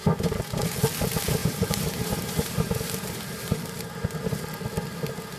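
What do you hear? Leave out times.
Consumer fountain firework spraying: a loud, dense hiss full of rapid crackles, with a steady buzzing drone from its blue fish effect, the sparks that swim and dart as they burn. It starts suddenly on ignition and keeps up at a steady level.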